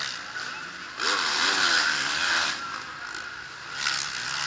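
Motorcycle engines at a motocross track: a dirt bike revs hard, with a wavering pitch, for about a second and a half starting a little over a second in, then falls back to a quieter engine drone.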